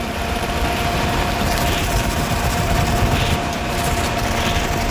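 A steady machine hum with a constant tone runs throughout. Over it comes the soft rasping of gel coat being sanded by hand with 150-grit sandpaper, in repeated strokes.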